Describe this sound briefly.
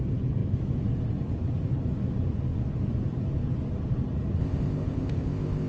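Steady low road rumble inside a moving car's cabin, the engine and tyre noise of the car driving along.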